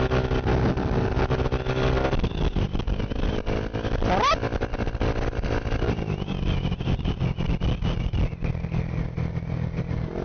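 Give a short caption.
Yamaha Mio i 125 scooter's single-cylinder engine riding under throttle, its pitch climbing in several surges of acceleration.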